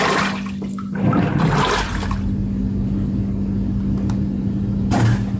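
Water draining out of the tub of a Sharp single-tub top-loading washing machine, over a steady hum. A brief louder splash comes about five seconds in.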